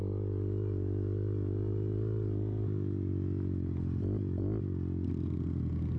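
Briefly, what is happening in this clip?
Kawasaki KLX110R pit bike's single-cylinder four-stroke engine through a Big Gun EVO full exhaust, running under riding load on a dirt trail. The revs rise and fall over and over as the rider works the throttle and shifts gears.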